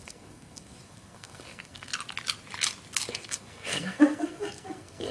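Dog crunching and chewing pieces of crunchy breakfast cereal, in a quick run of sharp crunches starting about two seconds in. A brief voice-like sound follows about four seconds in.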